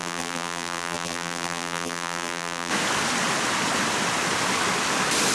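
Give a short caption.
Steady rushing of a mountain waterfall pouring into a pool.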